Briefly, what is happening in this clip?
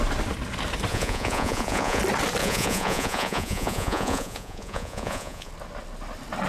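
Knolly Delirium mountain bike riding down a dirt forest trail: knobby tyres crunching and rattling over dirt, roots and debris. The sound changes abruptly several times.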